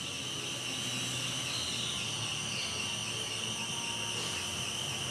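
Steady machine-shop noise from CNC mills and lathes running: a constant high whine over a low hum.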